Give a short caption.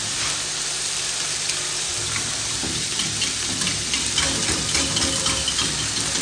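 Wire whisk beating an egg in a glass bowl: rapid clicking and scraping of the wires against the glass.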